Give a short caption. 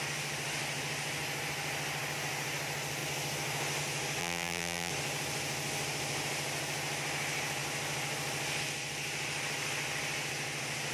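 Spray-painting equipment running steadily: the constant hum of its motor under the continuous hiss of the spray gun.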